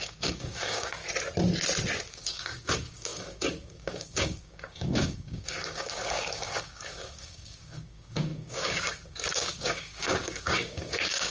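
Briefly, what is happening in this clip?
Hands kneading and stretching floam slime, clear slime packed with small foam beads and glitter, giving irregular bursts of sticky crackling and clicking as it is squeezed and pulled apart.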